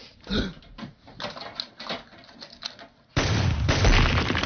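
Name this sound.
crash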